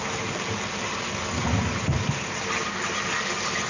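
Shrimp sizzling in oil and jerk sauce in a nonstick frying pan, a steady hiss, with two soft knocks about two seconds in. Near the end a silicone spatula starts stirring them.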